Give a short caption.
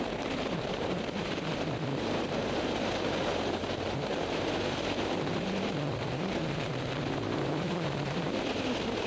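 BMW R1100GS boxer-twin motorcycle engine running while riding a dirt road, its pitch rising and falling with the throttle, under steady wind rush on the microphone.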